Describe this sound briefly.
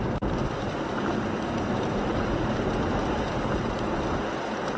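Steady road noise heard inside the cabin of a 1998 Toyota 4Runner driving on a wet road in rain: tyre hiss on wet pavement with engine hum.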